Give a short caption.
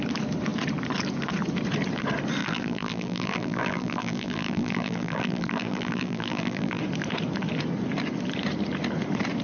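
A dog chewing and biting on a piece of raw pork skin, with many wet, sharp clicks of teeth through the flesh.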